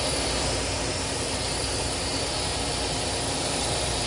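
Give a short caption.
Vacuum cleaner running steadily, its clear braided hose sucking dust out of the inside of a sewing machine: a constant hiss with a high whine.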